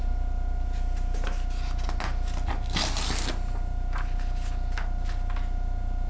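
A sheet of paper torn off a notepad, one short rasp about three seconds in, with light paper rustling and small taps of handling before and after it.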